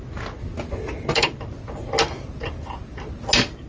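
Irregular metallic clicks and ticks as a bicycle pedal is turned by hand to thread it into the crank arm, with a sharper click a bit past three and a half seconds.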